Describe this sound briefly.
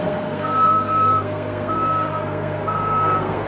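Skid steer loader's engine running steadily.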